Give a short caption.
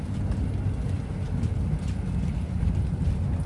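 Low, continuous rumble of thunder, with faint scattered ticks of raindrops.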